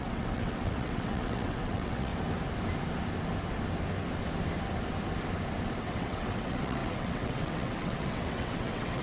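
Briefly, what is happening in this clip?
John Deere S780 combine running steadily, a constant heavy machine drone with a low hum.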